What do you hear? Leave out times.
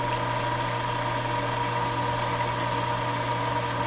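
Saltwater aquarium sump running.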